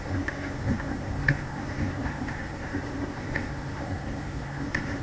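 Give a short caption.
Computer keyboard typing: irregular keystroke clicks, with short runs and pauses, over a steady background hum.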